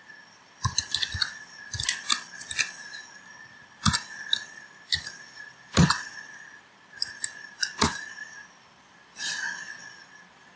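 Keystrokes on a computer keyboard: irregular sharp key clicks in short bursts, with a few harder strikes near the middle.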